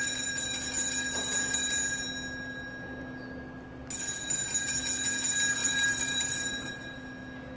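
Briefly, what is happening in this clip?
Altar bells rung in two bouts as the Blessed Sacrament is raised in blessing.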